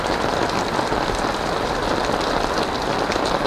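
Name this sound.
rain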